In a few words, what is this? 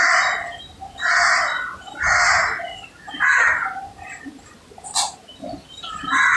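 bird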